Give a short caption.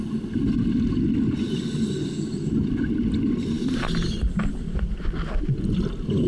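Scuba diver breathing through a demand regulator underwater.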